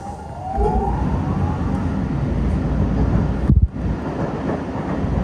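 MBTA Blue Line subway car pulling away from a station: its electric traction motors give a rising whine as it gathers speed, over a building rumble of wheels on rails. A brief loud knock comes about three and a half seconds in.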